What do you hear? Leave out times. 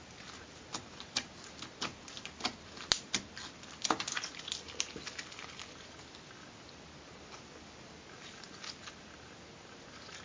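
Clear slime thick with silver glitter and sequins being pressed and stretched by hand, giving sticky pops and crackles.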